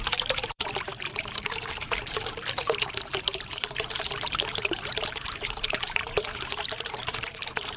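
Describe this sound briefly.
Flowing water trickling and pouring steadily.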